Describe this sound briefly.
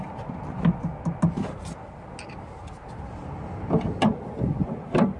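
Irregular clicks and knocks of a metal hand tool working the bolts of a car door's window regulator, metal tapping against the regulator and door frame.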